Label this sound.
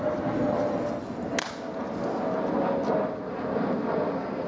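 baseball bat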